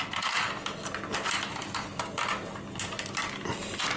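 Hard plastic clicks and rattles from a Kenner M.A.S.K. Switchblade toy helicopter being handled and its moving parts worked, an irregular string of clicks several times a second.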